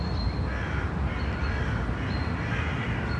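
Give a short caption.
Crows cawing over and over above a steady low rumble of road and wind noise from a moving vehicle.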